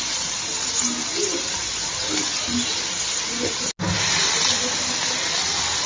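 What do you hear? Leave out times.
Vegetable pakodas sizzling steadily as they deep-fry in hot oil in a kadai. Scattered sharp clicks come from a metal slotted spoon knocking against the pan as the fritters are turned.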